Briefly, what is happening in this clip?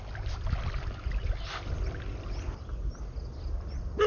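Wind noise on the microphone.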